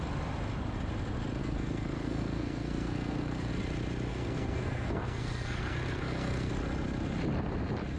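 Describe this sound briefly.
Dirt bike engine running under way, its note shifting up and down a few times with the throttle.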